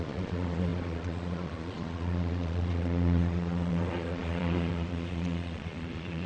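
Low, steady engine drone of an amphibious water-bomber aircraft flying over the fire, loudest about halfway through.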